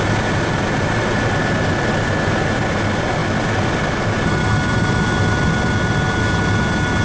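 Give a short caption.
Helicopter in cruise flight heard from inside the cabin: a steady, unbroken drone with several high, steady whining tones over it.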